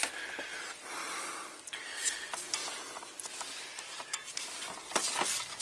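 Gloved hands rubbing, pressing and flexing a wiring harness in its plastic loom in a truck's engine bay: a steady rustle and scrape with many small clicks. The harness is being worked by hand to find where the wheel speed sensor wire is breaking, as the ohmmeter reading changes.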